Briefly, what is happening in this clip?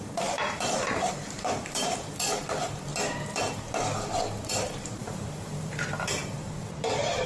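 A steel spatula stirring cashews frying in oil and ghee in a kadai, with a frying sizzle.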